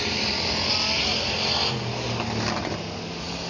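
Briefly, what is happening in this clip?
Engines of factory stock dirt-track race cars running hard as the field laps the oval.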